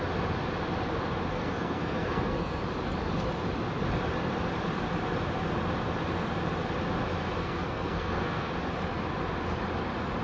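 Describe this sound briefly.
Steady road noise heard from inside a moving car on a wet highway: a continuous rush of tyres and engine.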